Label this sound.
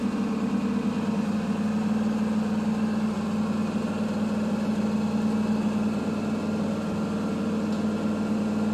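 riding mower engine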